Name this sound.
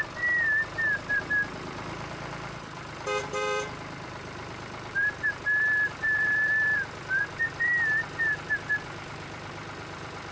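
whistling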